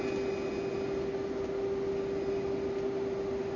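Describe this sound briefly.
TIG arc from an AHP Alpha-TIG 200x welder running at about 60 amps on steel tubing while filler rod is fed in, a steady hum over hiss that holds even without a break.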